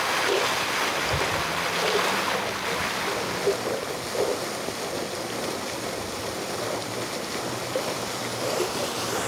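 Water fountain splashing into its basin: a steady rush of falling water with small splashes in it.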